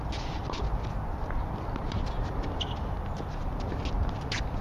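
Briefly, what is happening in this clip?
Tennis ball struck by rackets and bouncing on a hard court during a rally.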